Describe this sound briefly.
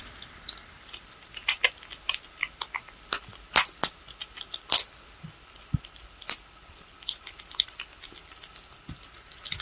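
Squirrel gnawing a pine cone and cracking pine nuts: faint, sharp crunching clicks of teeth on cone scales and shells, scattered irregularly.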